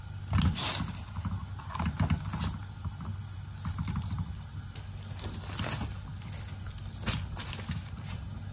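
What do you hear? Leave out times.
Kitchen utensils and dishes being handled: scattered light knocks and clicks over a low steady hum.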